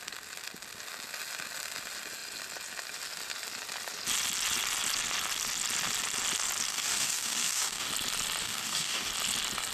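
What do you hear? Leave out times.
Halibut fillets frying in a cast iron skillet, a steady sizzle.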